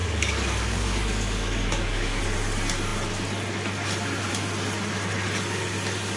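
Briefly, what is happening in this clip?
Raw chicken pieces being mixed with spice powders in a steel kadai by spatula and by hand.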